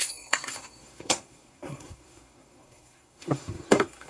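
Leather outfielder's glove being worked during heel relacing: a run of knocks and short leather rubbing and pulling noises in two bursts, with a brief high-pitched tone just after the start.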